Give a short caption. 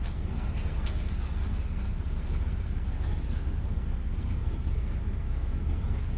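Mercedes-Benz W204 C-Class engine idling steadily.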